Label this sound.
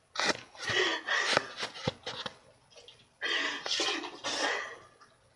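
cough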